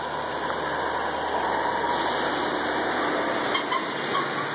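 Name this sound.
engine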